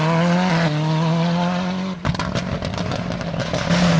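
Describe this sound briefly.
Several rally cars taken hard through a bend one after another, their engines revving up and falling back again and again, with tyre noise as they slide on the tarmac.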